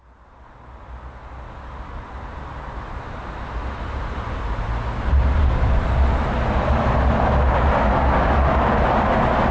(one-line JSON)
{"title": "Pl. de la Gare, Précy-sur-Oise, France - Pont de Précy 2", "date": "2022-01-07 17:38:00", "description": "Passage of cars on the bridge, recorded from under the bridge with Roland R-07+CS-10EM.", "latitude": "49.20", "longitude": "2.38", "altitude": "26", "timezone": "Europe/Paris"}